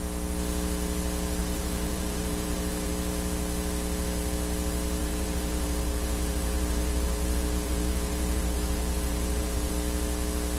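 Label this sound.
mains hum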